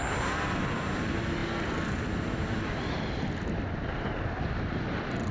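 Wind rushing over the onboard camera microphone of an EPP foam FPV plane in fast, low flight, mixed with the hum of its electric motor and propeller wavering in pitch, and a thin steady high whine.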